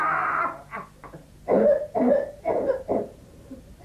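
A long voiced wail ends under a second in, then a string of about six short, separate coughs follows over the next two seconds: staged mock coughing.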